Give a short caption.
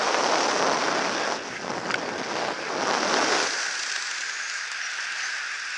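Wind rushing over a helmet-mounted camera's microphone during a parachute descent under an open canopy.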